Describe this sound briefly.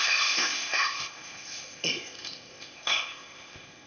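Hot tempering of mustard seeds, dried red chillies and curry leaves being scraped with a steel spoon from a pan into a bowl of coconut milk and grated mango, sizzling as it hits the liquid. Metal spoon scraping and clinking against the pan.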